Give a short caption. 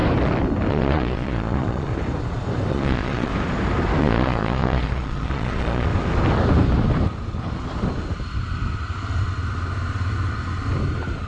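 Motorcycle engine running steadily as the bike is ridden.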